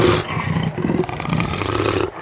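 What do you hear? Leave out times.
Recorded big-cat growls and roars voicing a giant jaguar puppet, several long rasping growls in a row.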